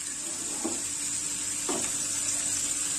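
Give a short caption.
Tomato-and-spice masala sizzling in oil in a metal kadai, with a wooden spoon stirring and now and then knocking against the pan.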